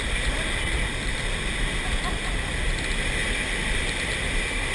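Steady wash of ocean surf breaking on a sandy beach, mixed with wind rumbling on the microphone.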